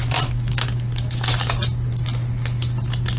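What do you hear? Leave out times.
Hockey-card packs being torn open by hand, their wrappers crinkling in irregular rustling bursts, with sharp clicks of cards being handled and stacked. A steady low hum runs underneath.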